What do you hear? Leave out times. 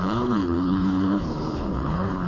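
Motocross bike engine at racing speed, revving up and falling back again and again as the throttle is opened and closed.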